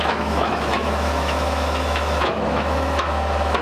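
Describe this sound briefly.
Hitachi EX100M-3 hydraulic excavator's diesel engine running steadily while the boom, arm and bucket are worked, with frequent short knocks and clicks.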